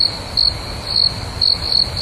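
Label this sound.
cricket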